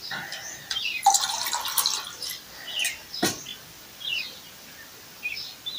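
A steel tumbler being dipped into a steel bowl of water: water splashing and metal clinking, then one sharp knock partway through. Small birds chirp faintly in the background.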